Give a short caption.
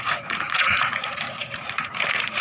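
Clear plastic toy packaging crinkling and rustling as it is pressed and handled, with three louder crackles.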